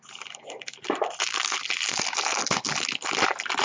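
A trading-card pack's shiny wrapper being torn open and crinkled by hand. It makes a dense, irregular crackle that grows louder after about a second.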